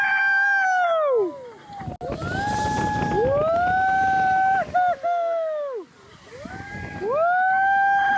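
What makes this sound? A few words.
screaming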